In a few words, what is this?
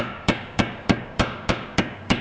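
hammer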